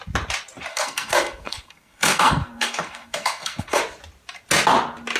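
Nerf Elite dart blaster fired three times, about two and a half seconds apart, each shot a sharp spring-plunger pop. Lighter clicks and clatter come between the shots.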